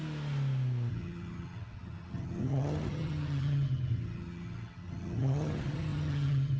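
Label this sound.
car exhaust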